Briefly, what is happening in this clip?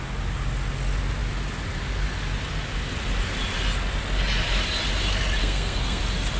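Road traffic noise: passing cars and trucks with a steady low rumble of engines.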